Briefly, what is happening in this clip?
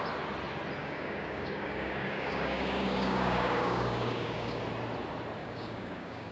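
Distant excavators working a demolition site.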